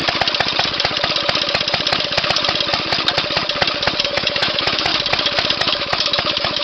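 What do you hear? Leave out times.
Maytag two-stroke gas engine running fast and steady in a rapid, even string of firing pops as it drives a walk-behind garden tractor.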